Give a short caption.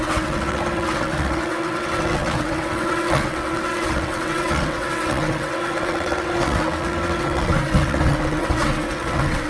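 Electric stand mixer running steadily at one speed, its beaters whisking chocolate cake batter in a mixing bowl.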